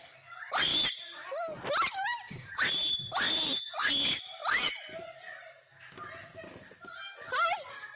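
Loud, high-pitched screaming in fright, several screams one after another from about half a second in to about four and a half seconds in, then quieter.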